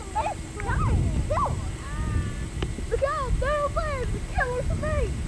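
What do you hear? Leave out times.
Distant voices calling out and chattering, too faint to make out words, over a low rumble.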